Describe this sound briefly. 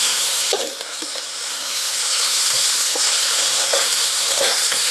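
Pre-cooked white rice and onions sizzling in a hot oiled sauté pan as they are stirred with a metal spoon. A steady frying hiss runs throughout.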